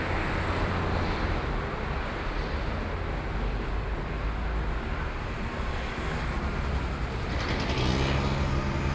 Binhai 2nd Rd., Gushan Dist. - walking on the Road
walking on the Road, Traffic Sound
Sony PCM D50+ Soundman OKM II